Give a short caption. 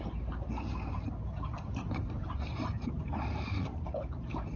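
A man chewing a mouthful of burger, with faint wet mouth clicks.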